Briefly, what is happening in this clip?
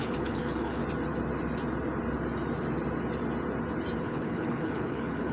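Airliner cabin noise in flight: a steady drone of engines and rushing air, with a constant low hum running through it.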